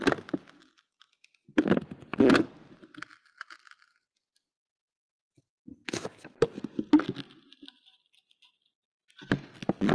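Crackling and scratching of a ballpoint pen writing on a hand-held sheet of lined paper, the paper flexing under the pen. It comes in four loud bursts of a second or so each, with silent pauses between them.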